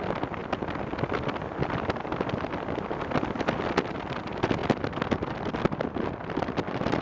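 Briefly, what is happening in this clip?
Heavy wind buffeting the microphone: a loud, continuous rushing roar with rapid irregular flutters.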